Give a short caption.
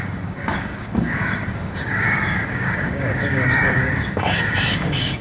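Crows cawing repeatedly, a long string of harsh calls, with a few sharp knocks between them.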